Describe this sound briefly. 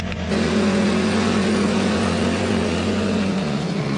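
Off-road vehicle engine running steadily as it drives along a rough dirt track, heard from inside the cabin.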